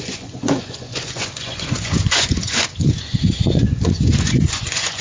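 Plastic bag rustling and crinkling in the hands, with a few sharp clicks and knocks of handling.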